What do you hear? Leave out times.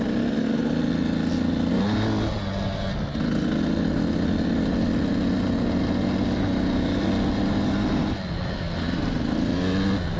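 300 cc two-stroke TPI enduro motorcycle engine being ridden hard, its pitch climbing and dropping again and again as the throttle is opened and closed through the gears.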